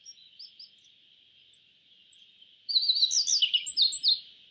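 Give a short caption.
A bunting singing.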